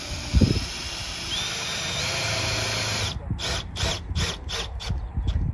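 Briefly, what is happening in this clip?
Cordless drill with a long extension bit driving a screw into an RV awning's end cap.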